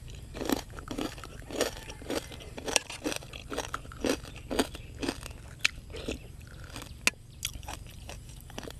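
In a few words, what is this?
chewing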